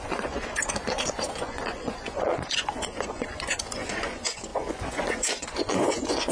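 Close-miked wet mouth sounds of eating raw salmon sashimi: a long slice slurped in and chewed, with many small smacks and clicks.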